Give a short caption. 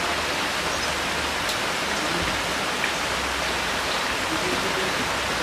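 Steady summer rain falling on trees and foliage, a constant even hiss.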